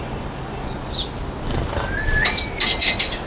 Sound effects > Animals
Finches and Robins moving about on a tin roof in a suburban backyard at Sunrise on an overcast winters day.